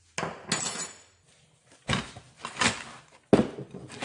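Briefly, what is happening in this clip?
Workshop assembly sounds: metal parts and tools clinking and knocking.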